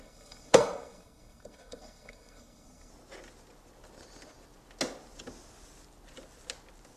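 Plastic trunk side panel of a 2023 Honda Goldwing being worked loose by hand: a sharp snap about half a second in and another about four and a half seconds in as its tabs pop free, with smaller clicks and plastic rubbing and rattling between.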